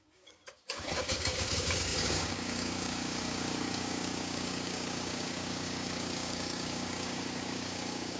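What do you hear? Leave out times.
Briggs & Stratton 6 HP Intek single-cylinder engine on a pressure washer, recoil pull-started with the choke on.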